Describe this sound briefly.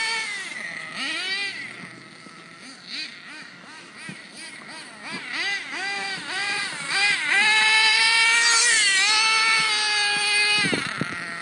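Small carbureted nitro engine of a Redcat Aftershock 3.5 RC truck revving up and down as it drifts and spins on ice, its high whine rising and falling with the throttle. It grows louder as the truck comes close and fades as it drives away.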